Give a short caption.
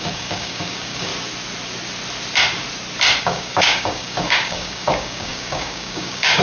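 A kitchen knife cutting green peppers on a plastic cutting board, about eight sharp, irregular strokes, over the steady sizzle of beef browning in a pan.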